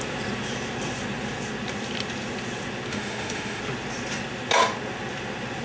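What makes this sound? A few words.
kitchen knock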